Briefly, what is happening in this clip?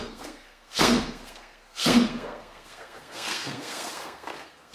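Heavy slams of a body dropping backward onto a hard floor with the elbows striking down, in a backward dropping elbow strike drill.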